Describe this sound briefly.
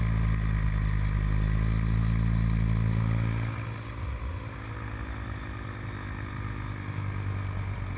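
Paramotor engine and propeller running steadily in flight.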